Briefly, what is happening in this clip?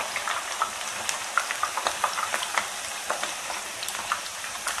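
Battered spiral potatoes on sticks frying in a shallow layer of hot oil: a steady sizzle with frequent small pops and crackles.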